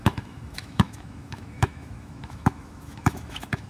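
A basketball dribbled on a hard outdoor court: five loud bounces, roughly one every 0.8 seconds, with a few fainter bounces between them.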